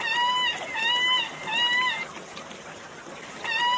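Chinese giant salamander calling: three short, pitched cries about two-thirds of a second apart, then another run of cries starting near the end, over a steady hiss of water.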